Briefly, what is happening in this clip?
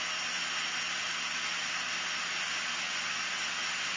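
Bosch food processor's motor driving the whisk attachment, beating eggs.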